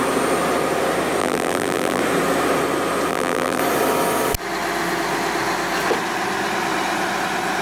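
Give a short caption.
Horizontal directional drilling rig's engine and hydraulics running steadily as the carriage pushes drill rod, with a thin high whine over the engine.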